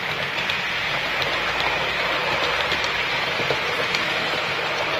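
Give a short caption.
Model trains rolling along the layout's track: a steady rushing rattle of wheels on rails with many light clicks.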